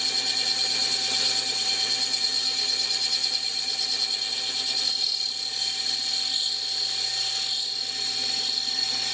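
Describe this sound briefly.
Small benchtop lathe-mill-drill running with a single-point tool taking a light finishing (spring) pass across a cast-iron motorcycle brake drum, oiled with a little cutting oil: a steady motor hum under a bright, high cutting sound.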